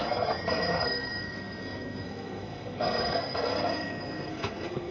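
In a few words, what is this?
telephone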